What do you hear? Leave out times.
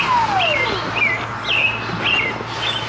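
Toro LX460 lawn tractor's 48-volt DC electric motor spinning down after being switched off.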